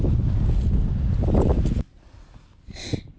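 Wind buffeting the microphone, a loud low rumble mixed with rustling, which cuts off abruptly a little over one and a half seconds in. One short higher noise follows near the end.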